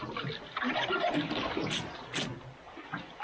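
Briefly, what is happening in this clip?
Water splashing and sloshing, with irregular sharp splashes and knocks.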